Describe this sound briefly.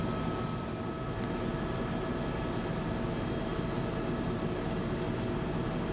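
Helicopter in flight heard from inside its cabin: a steady engine-and-rotor drone with several constant whining tones on top.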